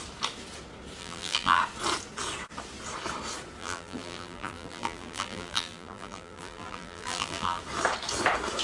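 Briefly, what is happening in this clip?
Close-miked chewing of sauce-dipped tiger prawn meat: many wet lip-smacks and mouth clicks, coming in irregular clusters.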